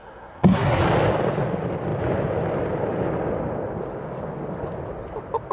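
A Horror 6 flash-powder firecracker goes off with a single sharp, loud bang about half a second in. Its echo fades slowly over about four seconds.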